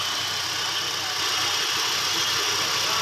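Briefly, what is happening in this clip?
Suzuki Liana engine idling steadily. The engine has overheated and is pushing out coolant, and the mechanic says its head gasket is blown.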